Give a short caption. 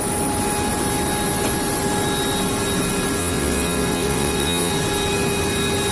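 Military helicopter heard from inside its cabin, engines running: a steady dense noise with several unchanging tones and a high steady whine on top.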